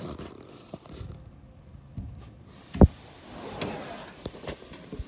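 Handling noise from a camera rubbing and knocking against the aluminium structure inside a Cessna wing, with one sharp knock about three seconds in.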